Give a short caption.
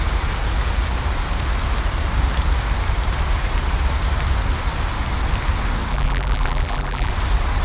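Steady rain: an even hiss of falling water with scattered ticks of single drops over a low rumble, unchanging throughout.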